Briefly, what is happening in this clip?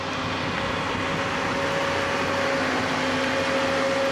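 Diesel engine of a rail-mounted maintenance-of-way track machine running as it rolls past on the rails, with a steady droning note.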